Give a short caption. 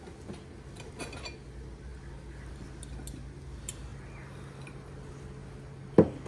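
Cutlery and plates clinking and knocking at irregular intervals, as at a meal.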